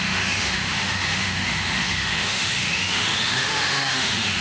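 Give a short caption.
A group of Triumph Daytona 675 three-cylinder sport bikes running together, with throttles blipped and engine pitch rising and falling again and again as the bikes move off one after another.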